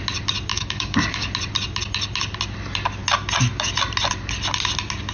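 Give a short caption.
Metal spoon whisking oil, mustard and vinegar in a small ceramic bowl, clinking and scraping against the bowl in quick continuous strokes as the vinaigrette emulsifies. It starts just after a brief dropout.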